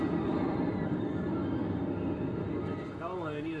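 A steel roller coaster train running along its track: a steady, loud rumble with no clear pitch. A man's voice starts near the end.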